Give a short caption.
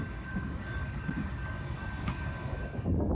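Passenger cars of a steam excursion train rolling past on the rails.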